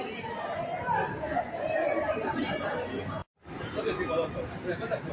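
Indistinct chatter of people's voices, with no clear words. It cuts out completely for a moment just past the middle and then resumes.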